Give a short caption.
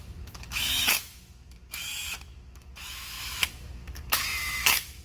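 Cordless ratchet spinning water pump mounting bolts in, in about seven short motor bursts with a whine.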